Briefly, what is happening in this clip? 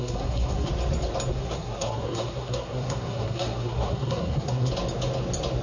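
A steady low mechanical hum, with scattered short clicks and crackles throughout.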